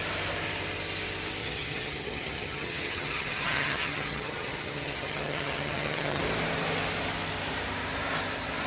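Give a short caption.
Pressure washer spraying a steady high-pressure water jet onto a fish to strip its scales and slime: a continuous hiss of spray with a steady hum beneath.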